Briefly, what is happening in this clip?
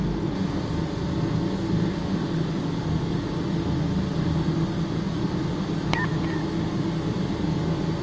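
Ambient soundtrack: a steady humming drone made of several held low tones, with a handful of short, high pings scattered through it.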